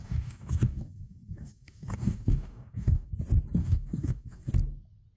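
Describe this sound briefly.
Close handling noise of soft foam pieces being rubbed and pressed.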